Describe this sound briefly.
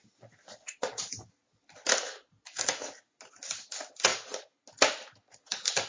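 Plastic wrapping on trading-card packs and boxes crinkling and tearing as a box is torn open and its packs handled: an irregular run of crackles with a few sharper rips.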